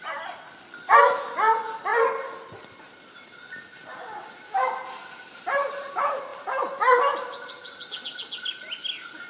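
A dog barking: short barks in two bursts a few seconds apart.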